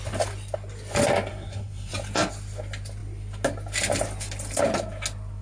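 Scattered clicks and knocks of hard plastic and small metal parts as wires are pulled off and a hand tool works inside an opened CD cassette player's casing.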